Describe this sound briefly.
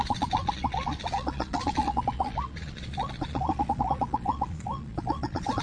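White-breasted waterhen calling.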